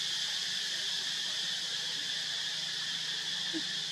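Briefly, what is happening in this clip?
Steady, high-pitched drone of insects.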